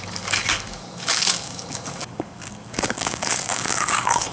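Plastic packet of roasted seaweed (kim) crinkling and tearing as it is opened and the crisp, brittle sheets are pulled out, in short scattered rustles and crackles.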